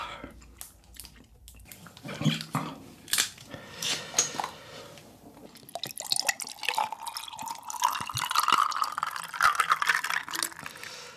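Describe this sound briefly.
Close-miked eating sounds: wet chewing and slurping of saucy tteokbokki and glass noodles, with sharp clicks of chopsticks against the bowl throughout. Also heard is a drink in a glass with ice, sloshing as it is poured and drunk.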